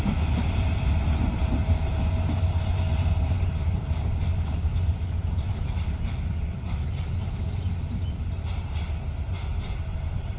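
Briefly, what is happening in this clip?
Diesel-hauled passenger train rolling past, its wheels clicking over the rail joints under a low rumble, fading steadily as the train moves away.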